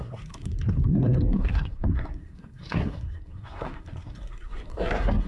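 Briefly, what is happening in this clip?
Water slapping and lapping against the hull of a drifting outrigger fishing boat, with many short knocks and clicks.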